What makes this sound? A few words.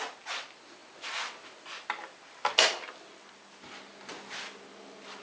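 handling noise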